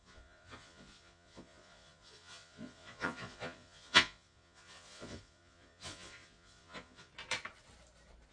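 Papers and small items being handled while clearing a cluttered coffee table: paper rustling with scattered clicks and knocks, the sharpest one about three and a half seconds in.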